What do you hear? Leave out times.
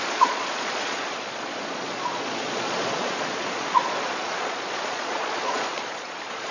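Water ambience of waves or surf swelling and ebbing, opening with a heavy low hit.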